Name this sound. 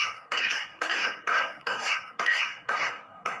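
spatula and pan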